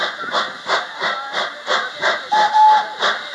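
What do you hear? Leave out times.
Thomas the Tank Engine replica steam locomotive chuffing as it pulls its train.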